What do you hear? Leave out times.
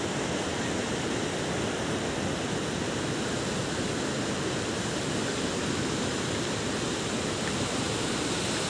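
Water pouring through the open spillway gates of a dam and churning in the river below: a steady rush of water.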